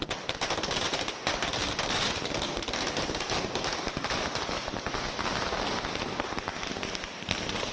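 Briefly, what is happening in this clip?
A long string of firecrackers going off, a rapid, unbroken chain of sharp bangs that keeps an even pace.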